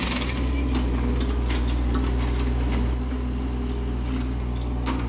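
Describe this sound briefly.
Yanmar mini excavator's diesel engine running steadily as the machine works its arm.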